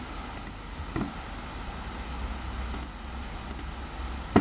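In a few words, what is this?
computer mouse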